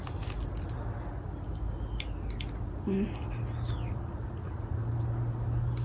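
Close-up eating sounds: scattered crackles and wet clicks as cooked shrimp are peeled by hand and chewed.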